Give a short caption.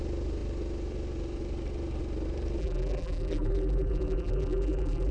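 Motorcycle engine running steadily while riding at low speed, with a low rumble on the microphone.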